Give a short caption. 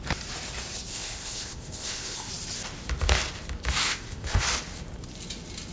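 Gloved hands coating pork cutlets in panko breadcrumbs in a stainless steel tray: irregular bursts of dry rustling and rubbing.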